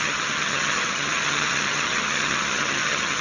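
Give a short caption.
Steady rain falling, an even unbroken hiss with no break or change.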